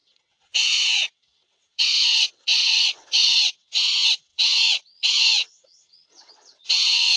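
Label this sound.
bird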